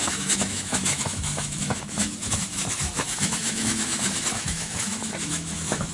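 Hoofbeats of a pinto filly trotting on a dirt floor: a run of soft, irregular thuds. Underneath is a low steady hum that shifts pitch now and then.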